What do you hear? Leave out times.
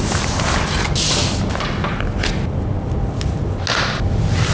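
Unboxing handling sounds: a cardboard box, paper prints and fabric and plastic packaging being opened, slid and set down on a table. Irregular light knocks and rustles.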